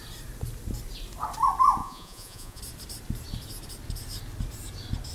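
Felt-tip marker writing on a whiteboard: faint scratching strokes and light taps, with a brief squeak about one and a half seconds in.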